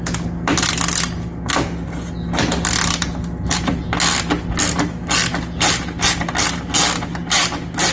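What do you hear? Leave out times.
Hand ratchet with a 10 mm socket loosening grille-mounting bolts.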